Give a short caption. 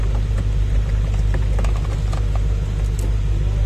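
Steady low rumble of workshop background noise, with a few light clicks and knocks as a wiring harness and plastic dashboard trim are handled.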